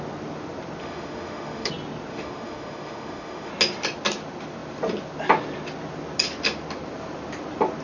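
Scattered sharp metallic clicks and clinks, some in quick pairs, from hand tools working a stubborn bolt out of the machine, over a steady low hum.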